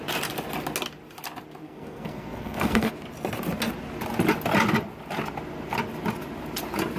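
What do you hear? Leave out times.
Irregular clicks, taps and rustles from a handheld phone being handled close to its microphone, over a steady low hum.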